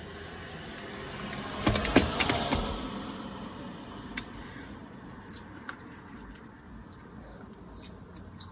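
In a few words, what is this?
eating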